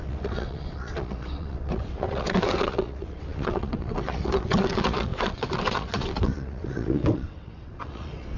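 A plastic cooler and its lid being handled: a run of knocks, clicks and rattles, thickest through the middle, with one sharp knock near the end, over a steady low wind rumble on the microphone.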